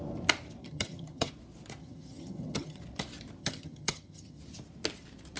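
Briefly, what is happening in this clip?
A large oracle card deck being shuffled by hand.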